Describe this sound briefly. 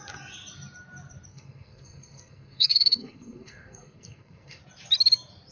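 Female canary calling to males.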